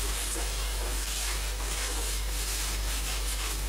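Cloth rubbing leather oil into an old leather jackboot: a series of soft, irregular wiping strokes over a steady low hum.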